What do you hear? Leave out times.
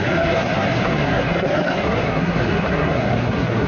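A long diesel-hauled passenger train's carriages rolling steadily past on the rails as it departs.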